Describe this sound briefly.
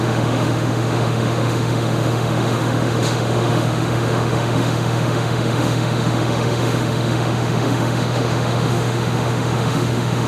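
Cabin noise of a KiHa 47 diesel railcar running at speed: the diesel engine's steady low drone under the even rolling noise of wheels on rail.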